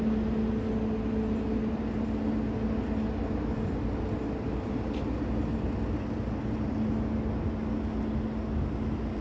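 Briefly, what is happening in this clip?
Diesel engine of a DR1A diesel multiple unit running as it approaches at low speed: a steady drone with a held low hum, over a low rumble.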